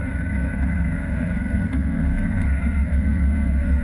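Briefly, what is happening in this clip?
Cruiser motorcycle riding at steady road speed, its engine running under heavy wind rush on a microphone mounted low by the front wheel.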